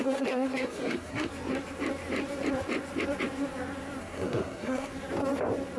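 Honeybees buzzing steadily over an opened hive, with scattered light clicks and a brief louder swell near the end.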